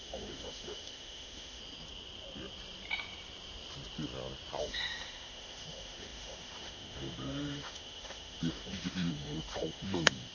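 Steady high insect drone, with people talking quietly in the background and a sharp click near the end.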